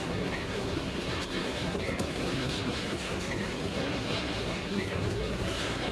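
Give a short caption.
Loaded tank cars of a CSX crude oil train rolling past close by.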